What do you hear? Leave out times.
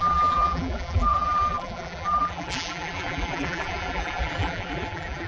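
Heil front-loading garbage truck reversing.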